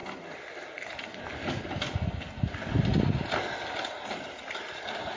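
Loaded metal sled scraping and grinding over concrete paving stones as it is dragged by ropes, with a few louder low thumps about halfway through.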